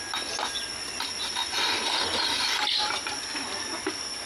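A bolo knife cutting a green coconut: a few sharp taps of the blade in the first second, then a stretch of rough scraping and cutting through the husk and flesh, with a few more ticks near the end.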